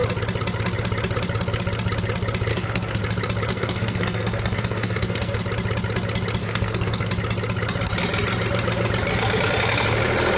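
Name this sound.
diesel engine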